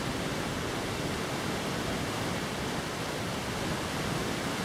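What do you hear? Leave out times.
Steady rushing of a mountain waterfall pouring down a rock face into a boulder-strewn torrent, with no pauses.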